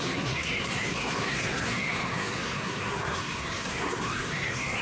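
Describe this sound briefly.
Birds chirping: short, scattered calls over a steady low background noise of open air.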